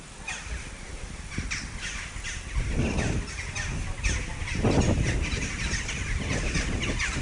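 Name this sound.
wind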